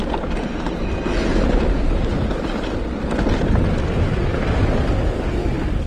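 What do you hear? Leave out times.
Electric mountain bike riding fast down a dirt trail: a steady rush of tyre and wind noise, with frequent knocks and rattles from the bike over bumps.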